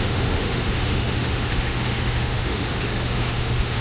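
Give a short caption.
Steady rain falling during a thunderstorm.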